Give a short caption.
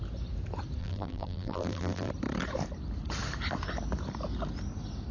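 A pug licking and mouthing a cherry.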